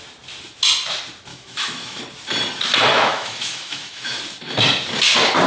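A paintbrush scrubbing bonding adhesive onto the broken edge of an old plaster wall and the wood lath behind it, in several rough strokes, the strongest about two and a half seconds in and near the end.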